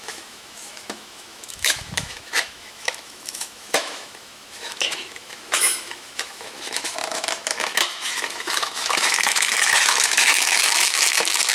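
A small cardboard blind box being handled and opened, with sharp clicks and snaps of the paperboard. From about eight and a half seconds in comes steady crinkling of the clear plastic bags of miniature pieces as they are pulled out.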